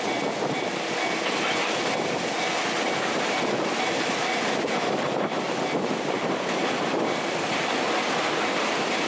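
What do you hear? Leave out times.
JR Shikoku 8000 series electric limited express, eight cars, running past on a curve.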